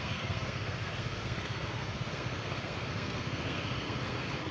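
A steady low engine drone with a fast, even pulse, and two faint short high chirps, one near the start and one near the end.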